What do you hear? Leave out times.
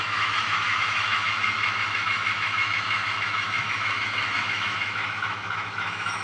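Model diesel locomotive's sound decoder playing a running diesel engine through a tiny 13 mm speaker: a steady, slightly pulsing low hum under a thin, tinny rumble, together with the small motor and gears of the Bachmann 45-tonner model.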